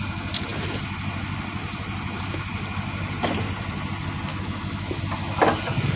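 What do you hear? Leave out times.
Motorcycle engine idling steadily.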